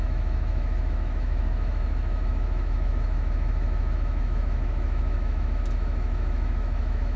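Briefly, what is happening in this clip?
Caterpillar 534's diesel engine running steadily, heard from the operator's cab.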